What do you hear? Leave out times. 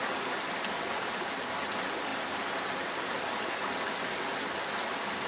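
River water flowing over a low weir.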